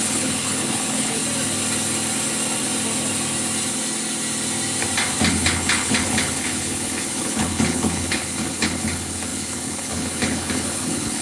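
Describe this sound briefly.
A 10 HP grain grinder (cattle-feed and wheat mill) running steadily under load as wheat grain feeds from its hopper into the grinding chamber, with a constant machine hum.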